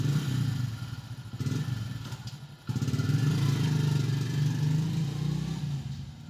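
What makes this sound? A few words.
motorcycle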